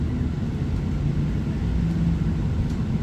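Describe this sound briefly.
Steady low rumble of a Chevrolet 4500 ARBOC SOF 27 shuttle bus underway, heard from inside the passenger cabin.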